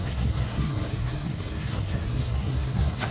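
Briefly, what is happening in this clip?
Bacon and garlic sizzling steadily in a frying pan, with a couple of light clicks of chopsticks against the pan.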